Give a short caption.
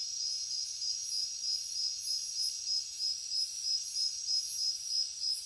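Crickets chirping in a steady chorus.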